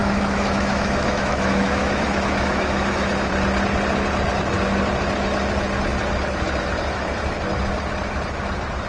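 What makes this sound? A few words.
truck engine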